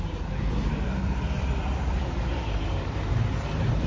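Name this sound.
car engine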